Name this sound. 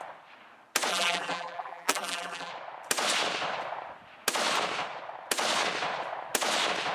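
rifle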